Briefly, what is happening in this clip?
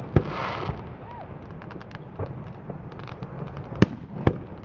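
Fireworks display.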